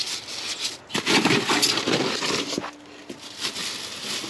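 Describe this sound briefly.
Cardboard box and plastic packing wrap rustling, crackling and scraping as they are handled, with a few sharp knocks.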